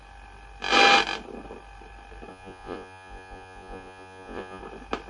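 Crackling and scratching noise from an 80s Hitachi CPT0652 TV boombox's speaker, with one loud burst about a second in and scattered short crackles after it. The owner puts the noise largely down to dirty potentiometers that need switch cleaner.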